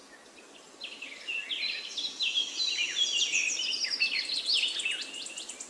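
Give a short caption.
Small birds chirping and trilling in quick high runs.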